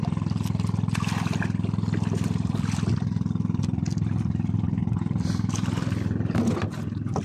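Small boat engine running steadily with a fast, even pulse, with a few light knocks and scrapes about two and a half seconds in and near the end.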